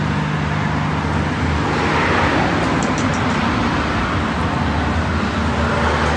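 Steady low hum of a running motor, with outdoor background noise.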